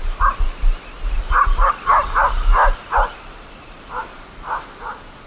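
A dog barking: a quick run of about six barks, then a few more spaced-out barks near the end.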